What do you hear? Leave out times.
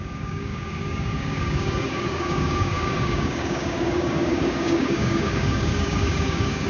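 Freight train led by an NR class diesel-electric locomotive.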